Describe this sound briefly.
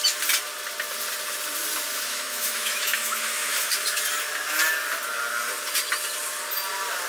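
Scattered light knocks and clanks from a metal pipe scaffold as a worker climbs it, over a steady hiss of room noise.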